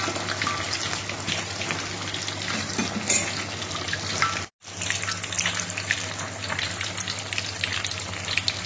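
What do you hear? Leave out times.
Whole tilapia frying in hot oil in an aluminium wok: steady sizzling with many small crackling pops.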